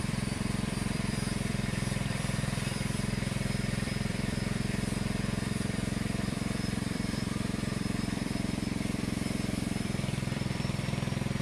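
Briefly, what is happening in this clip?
Small engine running steadily under load, driving a fish-feed pellet extruder that is pushing out floating feed pellets, with a thin high whine that drifts slightly in pitch.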